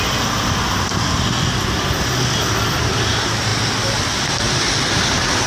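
Steady street background noise: traffic rumble with wind on the microphone, and a couple of faint ticks.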